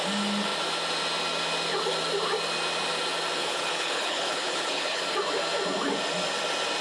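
CNC router spindle running steadily at high speed, cutting into the block with a loud, even whine. Short tonal notes from the axis drives come through about half a second in and near the end as the carriage moves and changes direction.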